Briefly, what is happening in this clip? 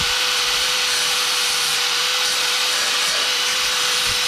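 Handheld electric belt file (narrow-belt power file) running at a steady pitch while grinding an edge off a sheet-metal rocker panel.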